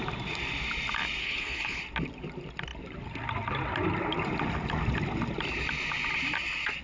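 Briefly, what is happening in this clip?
Scuba diver breathing through a regulator underwater: a hiss on each breath in.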